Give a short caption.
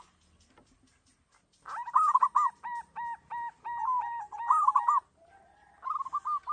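Zebra dove (Javanese perkutut) cooing: phrases of rapid, short staccato coos repeated several times.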